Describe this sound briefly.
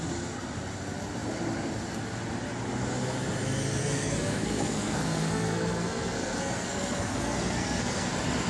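Street traffic: cars passing one after another on the road beside the tram tracks, each swelling and fading.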